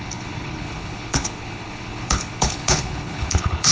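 Keys clicking on a Lenovo S10-3t netbook keyboard as a password is typed in: about seven separate keystrokes, starting about a second in and coming closer together near the end.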